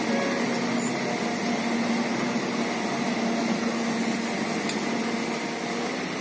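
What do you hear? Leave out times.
Hydraulic excavator's engine running steadily under load while it drags a stripped steel crawler undercarriage, the tracks grinding and scraping over gravel.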